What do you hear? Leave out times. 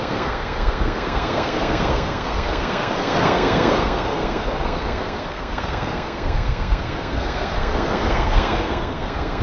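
Calm ocean surf breaking and washing onto a sandy beach.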